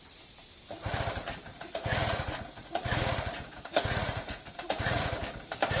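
Small two-stroke generator engine running on biogas being pull-started: the recoil starter is pulled five times about a second apart, each pull cranking the engine over briefly. About six seconds in, it catches and settles into steady running.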